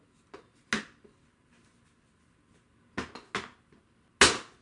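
Tray table top's hooks snapping onto its steel tube leg frame: a light click and a sharper knock about a second in, two more knocks after three seconds, and the loudest snap near the end as the tray tilts up.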